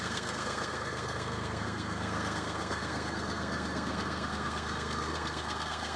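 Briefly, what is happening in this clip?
Aveling Barford GRT road roller's diesel engine idling steadily while its gearbox-powered water pump feeds the roll sprinklers.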